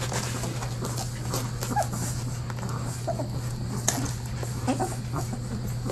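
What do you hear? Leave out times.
A litter of two-week-old Newfoundland puppies nursing, giving scattered short, faint squeaks and whimpers over a steady low hum.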